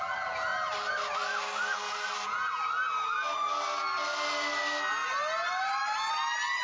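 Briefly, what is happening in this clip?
Several fire truck sirens sounding at once as the engines pass, slow rising-and-falling wails overlapping fast yelps. Short steady horn blasts cut in a few times.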